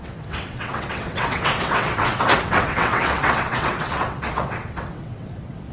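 Small audience applauding for about four and a half seconds, building up quickly and then dying away.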